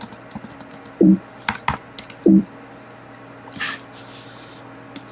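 Computer keyboard keys clicking in irregular runs as a command is typed, with two short murmured vocal sounds between keystrokes about one and a half and two and a half seconds in.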